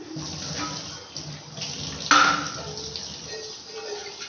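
Water running steadily, with one sharp hit about two seconds in.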